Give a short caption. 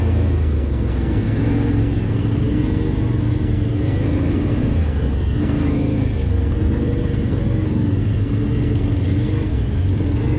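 Quad bike (ATV) engine running under way, its pitch rising and falling again and again as the throttle is opened and eased, over a heavy low rumble.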